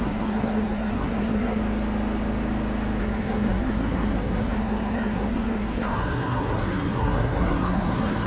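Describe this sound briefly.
Wood-Mizer twin-blade edger running steadily, its gas engine holding a constant note while cedar boards are edged.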